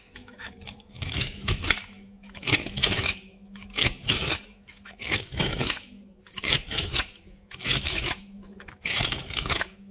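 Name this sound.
utility knife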